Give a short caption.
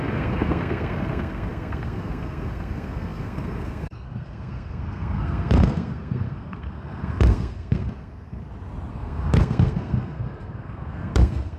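Aerial firework shells bursting in a rapid, dense barrage mixed with crackling.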